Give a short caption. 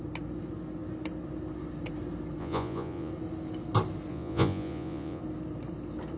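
JCB 3DX backhoe loader's diesel engine running at a steady hum while the backhoe digs and dumps soil.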